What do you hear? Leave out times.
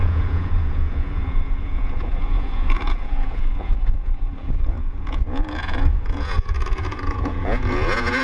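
Dirt bike engine revving up and down through the gears as it is ridden over a rough trail, with a heavy low rumble of wind on the microphone and knocks from bumps.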